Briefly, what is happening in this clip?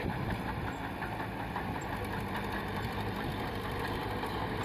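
Small crawler bulldozer's diesel engine running under load as it pushes soil, with its steel tracks clanking.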